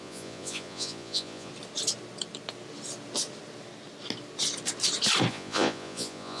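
Cardboard eyeshadow palette box handled and opened by hand: scattered light clicks and scrapes, with two louder brushing sounds about five and five and a half seconds in.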